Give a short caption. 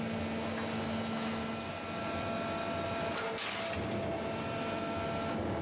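Sheet-metal rollforming line running, its motor-driven roll stands forming steel strip.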